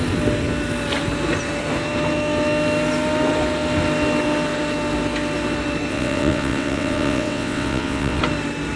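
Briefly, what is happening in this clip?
JCB backhoe loader running steadily with a steady whine as its backhoe arm digs and turns over wet clay mud for brick-making, with occasional knocks from the arm and bucket.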